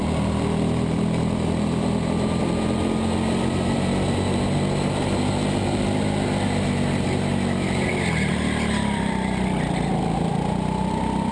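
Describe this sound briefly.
Racing go-kart's motor running hard, heard from the driver's seat; its whine dips and climbs again several times as the kart brakes into corners and accelerates out.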